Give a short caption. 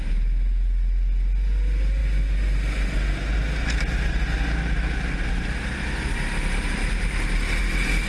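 Racing go-kart engine heard from on board the kart, with a heavy low wind rumble on the microphone.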